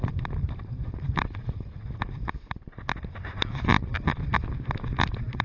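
Wind rumbling on the camera microphone, with scattered sharp knocks and taps from handling on a small fishing boat while a hooked fish is being fought.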